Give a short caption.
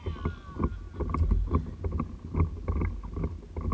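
Small waves slapping against the hull of a fishing kayak in quick, irregular knocks over a low rumble.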